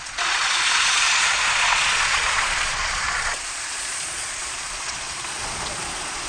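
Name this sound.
rain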